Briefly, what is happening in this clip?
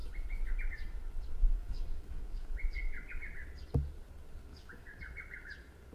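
A small bird chirping in four short phrases over a faint steady high hum, with a couple of soft thumps.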